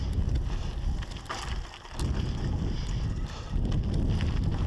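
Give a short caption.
Wind buffeting a GoPro's microphone as a Scott Scale 960 hardtail mountain bike is ridden along dirt forest singletrack, mixed with tyre noise and clicks and rattles from the bike over bumps.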